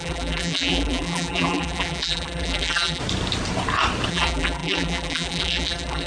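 Close-miked eating of a Popeyes fried chicken drumstick: biting and chewing, heard as irregular short clicks and smacks every half second or so.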